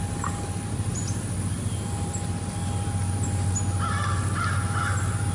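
A crow cawing in a short run about three and a half seconds in, over faint repeated high chirps and a steady low hum of the outdoor background.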